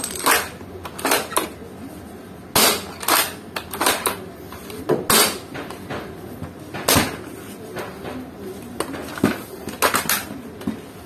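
Sharp plastic clicks and clacks of a toy bolt-action foam-dart blaster (an AWM L96 replica) being worked by hand, its bolt and magazine handled while it is jammed because the magazine is not seated right. The loudest snaps come about every two seconds, with smaller clicks between.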